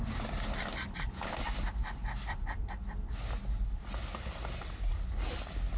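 Quick breathy puffs like panting, several a second, over a steady low rumble in a van's cabin.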